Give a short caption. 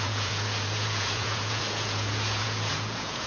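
Outboard motor of a small boat running steadily under way through river rapids.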